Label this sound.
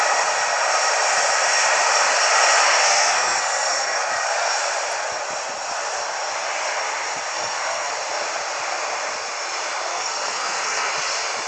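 aircraft engine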